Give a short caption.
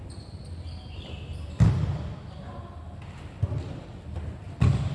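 Futsal ball being kicked and bouncing on a court floor: a dozen or so sharp thuds at irregular intervals.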